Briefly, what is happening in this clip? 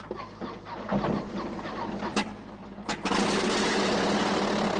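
Several sharp clicks.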